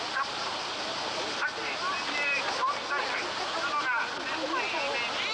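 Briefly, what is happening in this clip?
A man speaking into a microphone, reading a speech aloud over a steady hiss.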